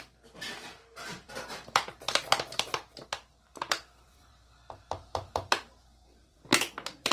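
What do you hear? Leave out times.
A thin plastic detergent bottle crackling and popping in bursts as it is squeezed out. A spoon clacks against a plastic basin as the liquid is stirred in.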